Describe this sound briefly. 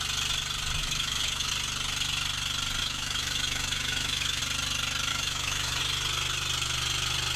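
Motorized outrigger boat's engine running steadily under way, loud and unbroken, with the rush of water along the hull.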